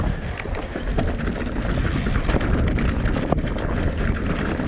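Mountain bike rolling down a dirt and rock trail: the tyres crunch over gravel and the bike rattles with frequent small clicks. Under it is a steady low rumble of wind on the microphone.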